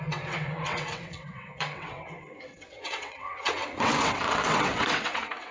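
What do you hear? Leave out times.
Scattered clicks and rattles of hands fitting components onto a motherboard inside an open desktop PC case.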